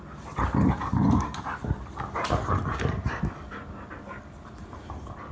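A dog mouthing a person's hand in play, making two loud, low throaty sounds about a second in, then a string of shorter ones, with panting.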